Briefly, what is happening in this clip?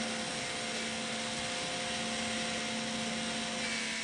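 Small electric motors and gearing of RC model farm machines whining steadily over a constant hiss.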